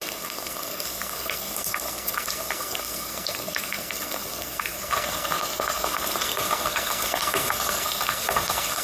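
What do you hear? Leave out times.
Whole battered chicken deep-frying in a pot of hot oil: a steady sizzle with many sharp crackles and pops.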